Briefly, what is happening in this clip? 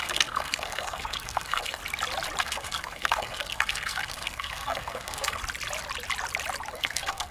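River water running and splashing steadily, a shallow riffle trickling without a break.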